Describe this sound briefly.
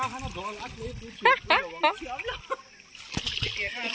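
People talking in a swimming pool over the splash and slosh of pool water.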